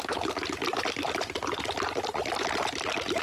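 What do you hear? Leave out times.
Air blown through a straw into a cup of soapy water, bubbling rapidly and without a break as a head of foam builds up.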